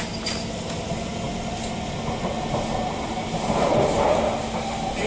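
SMRT C151 train in motion heard from inside the carriage: steady traction-motor whine over rail rumble, with a brief louder rumble about three and a half seconds in.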